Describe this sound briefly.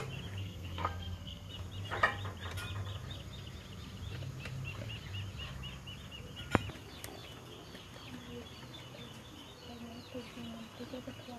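A steady chorus of high, rapidly pulsing chirps runs throughout.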